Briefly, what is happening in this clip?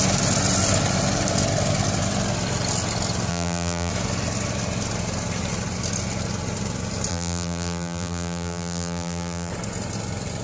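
Yanmar AP4 walk-behind rice transplanter's engine running steadily under way.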